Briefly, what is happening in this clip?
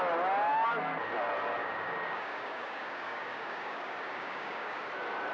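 CB radio receiver on channel 28 hissing with loud band static.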